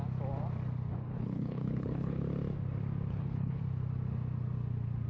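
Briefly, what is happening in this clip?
Honda Grom's 125 cc single-cylinder engine running steadily under way in city traffic.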